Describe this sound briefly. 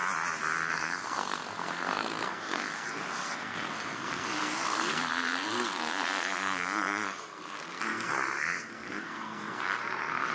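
Motocross dirt bike engines being ridden hard, pitch rising and falling as the throttle opens and closes.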